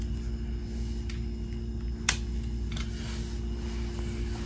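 A few faint, sharp clicks of a screw being fitted onto a cordless drill's bit by hand, the loudest a single click about two and a half seconds in, over a steady low hum.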